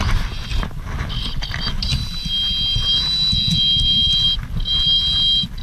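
Fly reel's click-and-pawl drag buzzing at a high, steady pitch as a hooked salmon pulls line off the spool. The buzz runs in long stretches and breaks off several times, over a low rumble.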